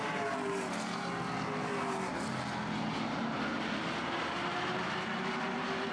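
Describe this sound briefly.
Late model stock car V8 engines racing on a short oval track.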